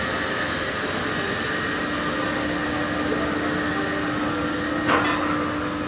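Steady drone of a coastal cargo ship's engine and machinery, with a constant hum, and one short knock about four and a half seconds in.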